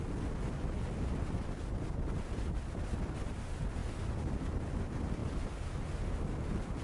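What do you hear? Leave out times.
Steady wind rush buffeting the microphone of a camera riding on a motorcycle at road speed, with a low rumble underneath.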